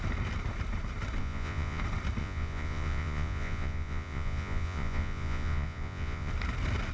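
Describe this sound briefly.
Cruiser motorcycle riding at steady highway speed: engine, tyre and wind rush blend into a loud, steady low rumble with no change in speed.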